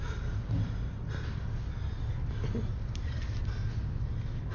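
Steady low outdoor rumble, with a few faint short chirps and light clicks over it.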